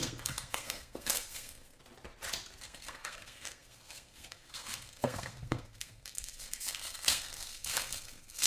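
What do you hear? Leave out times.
Foil trading-card pack wrappers being torn open and crinkled by hand.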